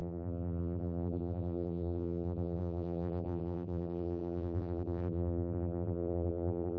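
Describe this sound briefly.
Exhaust of a 6th-gen Chevrolet Camaro with catless long-tube headers, an X-pipe and an AWE Track axle-back, recorded right at the tailpipes while driving. The engine note is steady and loud, its pitch climbing slowly as the car pulls away.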